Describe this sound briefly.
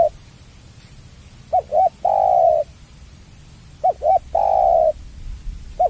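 Spotted dove cooing.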